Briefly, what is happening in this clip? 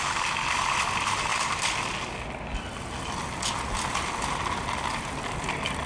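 Shopping cart rolling over street pavement, its wheels and wire basket rattling with many small irregular clicks, over city traffic noise.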